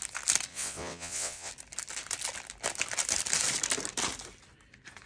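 Clear plastic packaging wrap crinkling and rustling as it is handled, a dense run of crackles that dies down about four and a half seconds in. A single short knock comes near the end.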